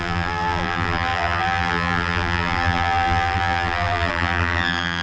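Off-road 4x4's engine running steadily, with a wavering high whine over it. A louder, higher whine starts about five seconds in.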